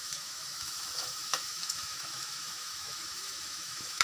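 Spiced onion, potato and carrot mixture frying in hot oil in a pan, a steady sizzle. There are two sharp clicks against the pan, about one and a half seconds in and near the end.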